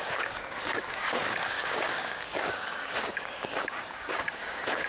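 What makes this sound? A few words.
footsteps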